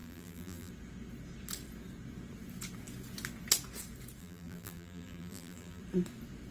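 Close-up eating sounds of grilled barbecue chicken being bitten and chewed: wet, sticky mouth noises with scattered sharp clicks, the loudest about three and a half seconds in, and a short low hum near the end.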